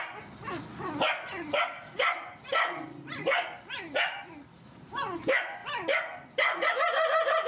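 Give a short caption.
Young puppies yelping and whining.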